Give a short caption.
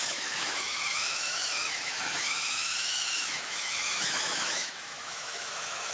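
Makita cordless drill with a paddle mixer stirring wet concrete in a plastic bucket. The motor's whine rises and falls in pitch as the trigger is worked.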